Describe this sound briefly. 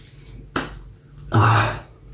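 Hands applying aftershave to freshly shaved skin.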